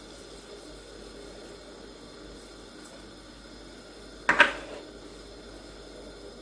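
A single short clink of kitchen ware, a spoon or glass being set down, about four seconds in, over a faint steady hiss.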